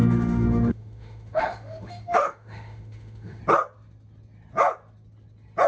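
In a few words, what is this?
dog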